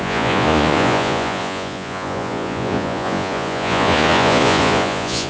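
Waves washing onto a rocky, pebbly shore, swelling and fading twice, about three and a half seconds apart, with wind on the microphone.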